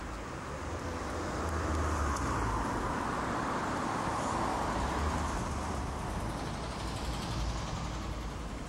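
A passing vehicle's rumbling noise that swells about a second in, holds, and eases off near the end.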